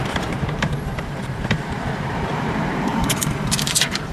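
Plastic dashboard trim panel with climate-control knobs being pushed into place: a sharp click at the start, scattered plastic clicks and rattles, and a cluster of louder snaps about three and a half to four seconds in as its clips seat.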